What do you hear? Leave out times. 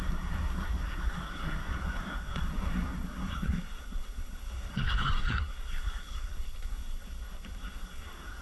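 Wind buffeting the microphone over small waves lapping against a plastic sit-on-top sea kayak rocking at rest.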